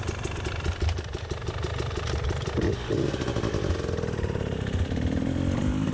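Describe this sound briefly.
Dirt bike engine revving up and down while being ridden, with rattles and knocks from the bike over rough ground.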